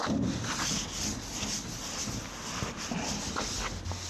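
Hand sanding or scuffing of the camper box's panel, in irregular rasping strokes with an occasional knock, as the surface is prepared for painting.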